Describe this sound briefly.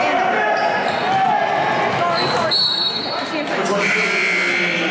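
Basketball game in an echoing gym.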